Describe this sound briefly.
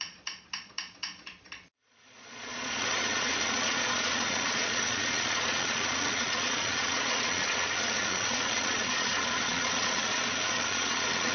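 Milling machine end mill cutting metal blocks: a steady run of cutting noise over the spindle motor's whine.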